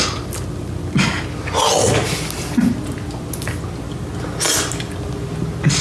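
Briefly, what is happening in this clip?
A person sucking and slurping squished blueberries off his hand, heard as a handful of short separate slurps and snorting breaths.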